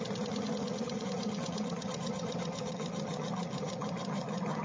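Counter-rotating Kromrey converter coasting down after being switched off: a rhythmic ticking from its spinning armatures that slows steadily as the rotors lose speed, over a steady low hum.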